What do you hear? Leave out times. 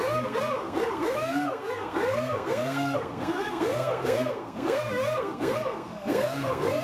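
Orbital sander with a dust-extraction hose, sanding filler on a plastic car bumper.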